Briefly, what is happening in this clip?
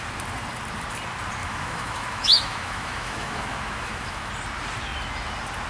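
Scattered short bird chirps over a steady background hiss.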